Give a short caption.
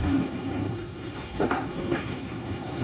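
Pork and carrots sizzling steadily in an aluminium wok, with a metal spatula scraping the pan a few times.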